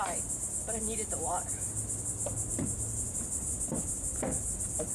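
Steady high-pitched buzzing of an insect chorus, with a few soft knocks of footsteps on wooden boards.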